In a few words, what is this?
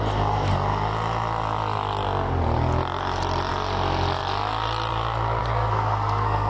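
engine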